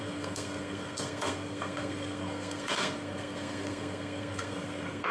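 Handling noise from an Amiga 1200's plastic case and a screwdriver while small screws are taken out: scattered light clicks and knocks, with a louder clatter about two and a half seconds in and the loudest knock near the end.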